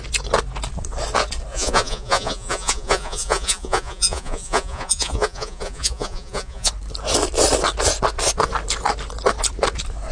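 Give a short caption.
Close-miked chewing.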